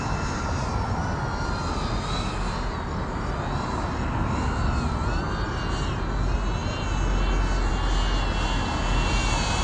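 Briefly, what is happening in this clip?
FPV drone motors and propellers (GEPRC Cinelog 35) whining, the pitch rising and falling as the throttle changes during flight. A heavy low rumble of wind on the microphone runs underneath.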